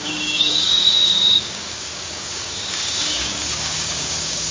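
Steady hiss of water spraying from a hose against a steel dump-truck body. A brief high-pitched tone sounds within the first second and a half, and a low steady engine hum joins near the end.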